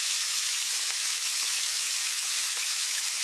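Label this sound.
frying food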